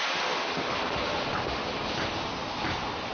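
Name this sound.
firework rocket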